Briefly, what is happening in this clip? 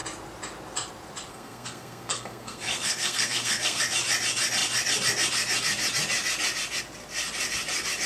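Steel blade of a hand-forged Japanese nata (brush knife) being stroked back and forth on a whetstone: a rhythmic scraping rasp in three long runs.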